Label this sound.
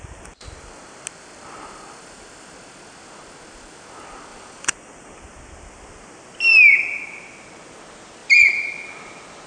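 sika deer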